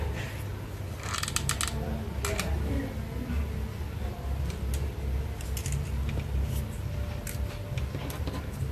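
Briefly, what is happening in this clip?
Hands working with paper pieces while gluing a craft: scattered light clicks and taps.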